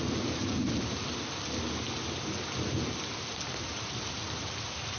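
Steady rain of a summer thunderstorm, with a low rumble of thunder underneath that swells twice.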